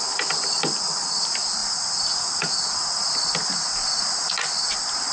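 Steady high-pitched chirring of crickets, with a few faint short clicks and taps scattered through, the sharpest pair about four and a half seconds in.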